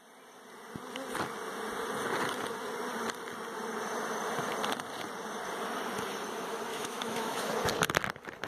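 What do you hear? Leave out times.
Honeybee colony buzzing in an open wooden hive box, a steady hum throughout.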